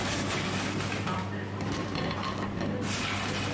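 Oven-baked crinkle-cut fries being picked off a parchment-lined baking tray and set on a ceramic plate: soft, irregular rustles of the paper and light taps of the fries landing, over a steady low hum.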